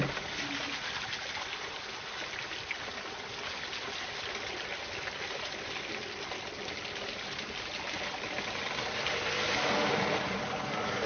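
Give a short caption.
Water trickling steadily from a monjolo's feed.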